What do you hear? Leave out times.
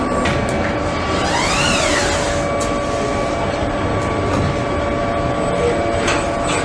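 Factory-floor machinery running on an automated electric-motor stator assembly line: a steady mechanical din with faint steady tones.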